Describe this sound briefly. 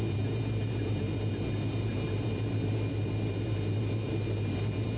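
ATR 42-300's Pratt & Whitney Canada PW120 turboprop engine and propeller running at taxi power, heard inside the cabin beside the engine. It is a steady drone, a strong low hum with a few even higher tones above it.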